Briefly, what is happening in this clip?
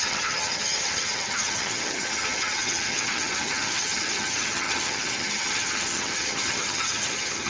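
Metal lathe running, turning a tamarind-wood log as the cutting tool shaves it down into the mortar of a mustard-oil ghani: a steady machine drone with a continuous cutting hiss.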